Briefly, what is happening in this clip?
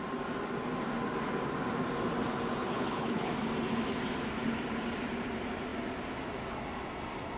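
Container freight train hauled by two electric locomotives approaching and passing: the rumble of motors and wheels on rail grows steadily louder.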